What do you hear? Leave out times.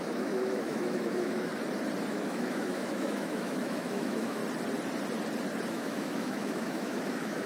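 Whitewater mountain river rushing over boulders: a steady, unbroken noise.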